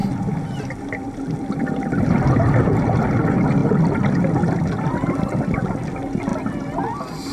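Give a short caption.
Underwater recording of a scuba diver breathing.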